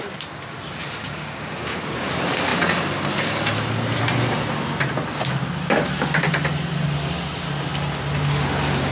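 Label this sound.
knife chopping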